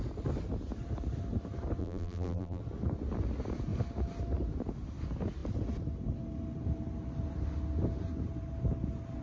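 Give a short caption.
Passenger boat under way: its engine runs with a steady low rumble and a faint steady tone, water rushes along the hull and wake, and wind buffets the microphone.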